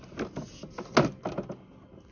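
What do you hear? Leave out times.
Framed pictures knocking and clacking against one another as they are flipped through in a plastic bin: an uneven run of light knocks.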